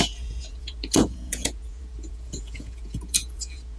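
Small sharp clicks as a plastic pry pick pops the rear camera's flex-cable connector off a smartphone main board and the camera module comes away. Two clicks about a second apart are the loudest, followed by a few fainter ticks.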